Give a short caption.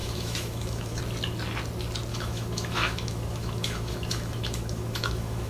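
Close-miked chewing of fried chicken: wet mouth sounds with scattered sharp clicks and smacks, over a steady low hum.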